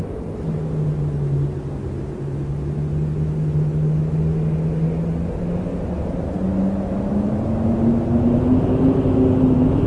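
Wind howling: a steady rumble under a moaning tone that dips in pitch, then slowly rises over the last few seconds.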